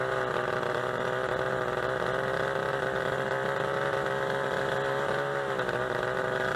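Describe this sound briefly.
45 hp two-stroke boat engine running at speed under way.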